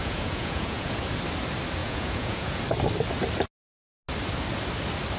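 Steady hiss of outdoor background noise, with a brief cluster of short, sharp sounds about three seconds in, then half a second of dead silence before the hiss resumes.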